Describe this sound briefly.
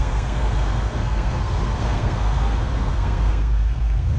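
Car driving on a wet road: steady tyre and road noise with a heavy low wind rumble.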